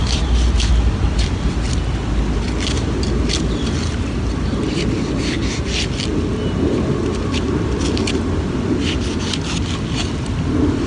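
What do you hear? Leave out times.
A large kitchen knife cutting and slicing through ripe jackfruit flesh and core, heard as scattered short clicks and snips.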